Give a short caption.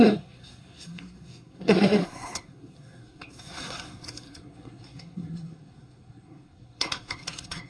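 A metal spatula knocking and scraping against a cooking pan and a glass bowl in scattered clinks and clatters, a few of them ringing on briefly.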